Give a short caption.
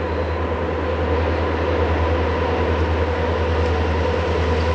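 HO scale model trains rolling past at close range: a continuous rumble of wheels on track with many fine clicks.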